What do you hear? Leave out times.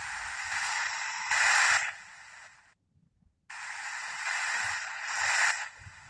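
FM static hissing from the speaker of an Onlite L-SS52 pocket radio, tuned between stations. It comes in several bursts that cut in and out abruptly as the frequency or preset changes. Small clicks of the keypad buttons come in between.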